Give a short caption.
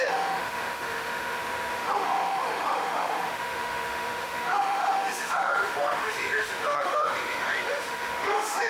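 A dog yipping and whining in short bursts, mixed with a man's distant, muffled voice, over a faint steady high hum.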